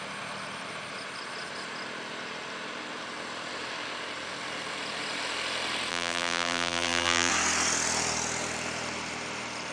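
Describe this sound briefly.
Road traffic on a hill.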